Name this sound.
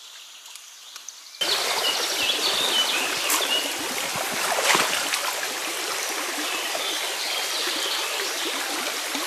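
river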